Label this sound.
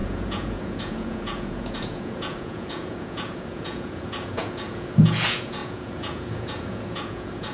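clock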